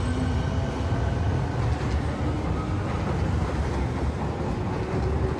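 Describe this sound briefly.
Fukuoka City Subway 1000N-series train moving along the station track.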